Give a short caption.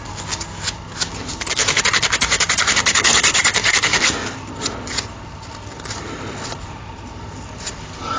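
80-grit sandpaper rubbed quickly back and forth by hand over a small 3D-printed PLA part, a fast run of short scratchy strokes.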